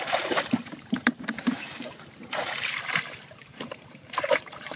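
Muddy shallow water sloshing and splashing as a person wades through it and gropes by hand in the mud. The splashes are irregular, several in a few seconds.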